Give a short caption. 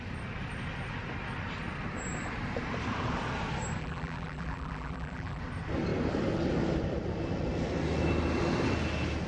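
Road traffic driving past.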